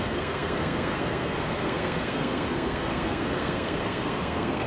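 Water pouring over a dam spillway: a steady, loud, even rushing noise.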